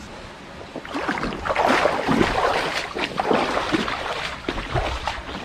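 Water splashing and sloshing close to the microphone in a shallow stream, irregular splashes starting about half a second in; a low rush of flowing water builds near the end.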